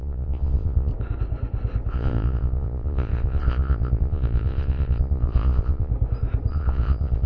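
Motorcycle engine running at low speed while riding, with a steady rapid low beat.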